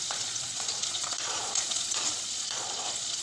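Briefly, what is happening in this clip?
Diced onion frying in hot oil in a nonstick wok: a steady sizzling hiss with sharp crackling pops scattered through it.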